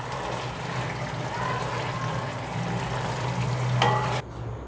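Mustard gravy sizzling in a hot kadai on residual heat, the gas just switched off, as a spatula stirs and scrapes through it; the sizzle stops about four seconds in.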